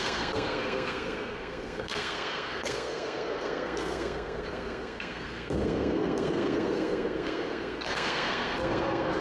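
Hockey pucks cracking off sticks in a string of sharp clacks, then heavy thuds of pucks hitting the boards and glass, the loudest about five and a half seconds in and two more near the end, heard through the camera's suction mount on the rear glass. A steady rink hum runs underneath.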